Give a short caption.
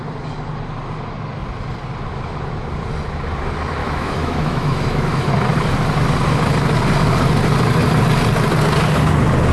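Diesel locomotive engine working hard as a train climbs a gradient.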